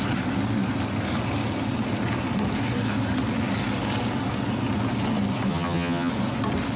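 A wooden spoon stirring thick risotto in a stainless steel pot, with soft scrapes and taps against the pot, over a steady low hum.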